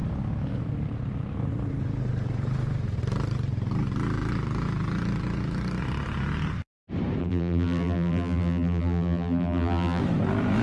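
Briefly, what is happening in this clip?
Racing quad (ATV) engines running hard, their pitch rising and falling as the riders rev and ease off.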